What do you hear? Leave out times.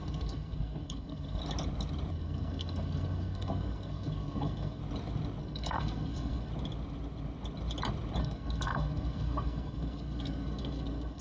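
A 44-year-old Toyota Corolla DX running at driving speed, heard from inside the cabin as a steady low engine and road rumble, with scattered knocks and rattles as it goes over an uneven road.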